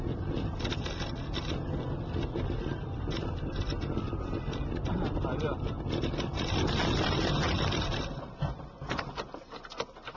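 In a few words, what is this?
car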